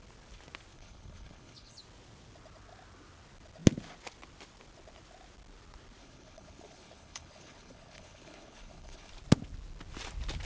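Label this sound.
footsteps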